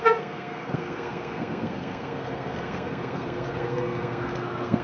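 Steady mechanical hum holding several fixed tones, with a short, sharp pitched chirp about a quarter of a second in and a few soft thumps later on.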